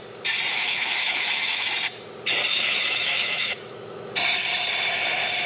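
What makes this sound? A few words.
air gun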